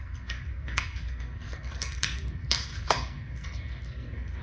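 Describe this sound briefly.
Scattered light clicks and rustles of hands handling a small plastic toy, over a steady low hum.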